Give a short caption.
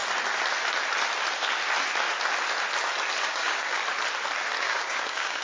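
Audience applauding steadily: many hands clapping together in a dense, even wash of claps.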